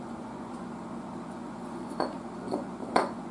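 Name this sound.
multimeter handling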